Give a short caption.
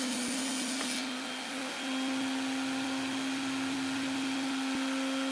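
Table saw running with a loud steady motor hum, ripping a strip of wood; a hissing cutting noise swells in stretches and the pitch sags slightly under load.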